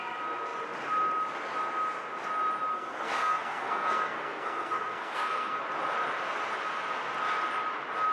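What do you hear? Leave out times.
Ice hockey play in an arena: sharp knocks of sticks and puck at intervals, about five in all, over a steady din of rink noise.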